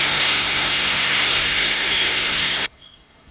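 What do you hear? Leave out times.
Bench grinder fitted with a buffing wheel running, with the steel screwdriver shank held against the spinning wheel to polish it: a steady motor hum under a loud hiss.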